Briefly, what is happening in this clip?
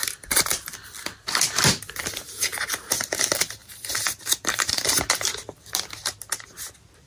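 Foil wrapper of a Mosaic basketball card pack crinkling and tearing as it is opened by hand: crackling on and off.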